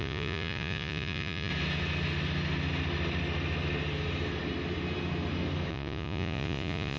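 Ferris zero-turn ride-on mower running steadily while cutting grass: a constant low engine drone that holds an even level.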